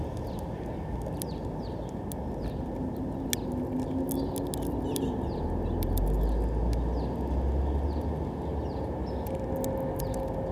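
Male house finch shelling sunflower seeds on a platform feeder: a scatter of sharp little clicks and cracks. Under them runs a steady low rumble that swells for a couple of seconds midway.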